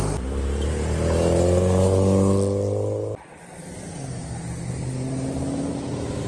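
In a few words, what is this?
car engine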